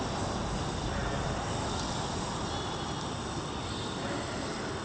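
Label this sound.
ambient noise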